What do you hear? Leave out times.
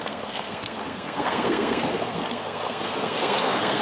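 Sea waves washing and splashing around boulders at the water's edge, with wind on the microphone.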